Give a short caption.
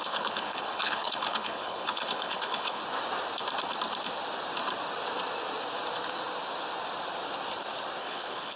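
Eurasian blue tit pecking at peanuts through a mesh feeder net: faint quick taps and clicks in irregular bursts.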